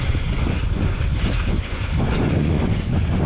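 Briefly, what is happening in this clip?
Wind rushing over the microphone of a camera on a mountain bike descending a dirt singletrack, with the tyres rumbling on the dirt and small knocks and rattles from the bike.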